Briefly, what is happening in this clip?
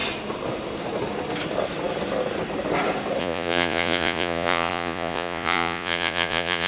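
A steam locomotive's tender and wagon rolling slowly past with wheel and rail clatter and a steady hum.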